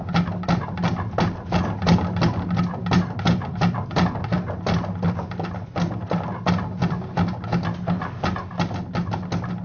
Parc de la Tourelle, Achicourt, France - Moulin d'achicourt
Achicourt (Pas-de-Calais)
Au moulin de la Tourelle, on moud encore la farine "à l'ancienne"
28 June 2020, 09:00